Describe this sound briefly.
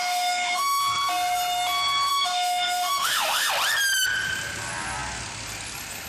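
Fire truck sirens sound over the steady running of truck engines.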